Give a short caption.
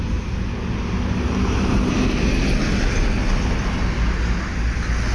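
A Toyota Calya's engine running as the car backs down the slope toward the microphone, unable to make the climb, mixed with passing road traffic.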